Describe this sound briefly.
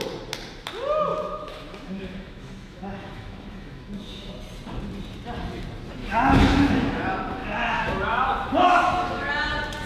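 Wrestlers' bodies hitting the ring canvas in repeated heavy thuds, with shouts and yells from the wrestlers and crowd in between.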